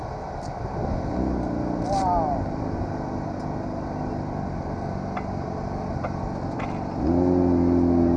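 An engine running steadily at idle. About six and a half seconds in, a louder engine note starts close by and holds steady.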